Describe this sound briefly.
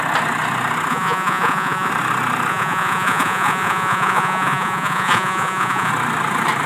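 John Deere farm tractor's engine running steadily at a low, even speed, with a few faint ticks over it.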